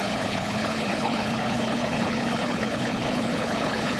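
Caterpillar D7R crawler bulldozer's diesel engine running steadily while the machine works dirt, a constant heavy engine drone.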